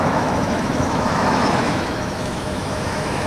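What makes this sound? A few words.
waterfall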